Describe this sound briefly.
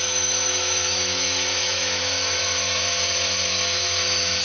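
Align T-Rex 500 DFC electric RC helicopter in flight.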